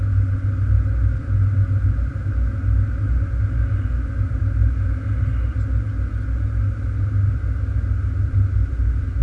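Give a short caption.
Steady low rumble of a car driving on the road, engine and tyre noise heard inside the cabin.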